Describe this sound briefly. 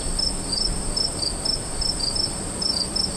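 Cricket-like insect chirping in a fast, even pulse, with a constant high whine above it.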